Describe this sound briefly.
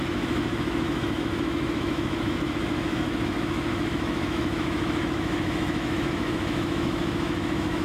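Diesel engine of an SU42 diesel locomotive running steadily, a loud even drone that holds one pitch throughout.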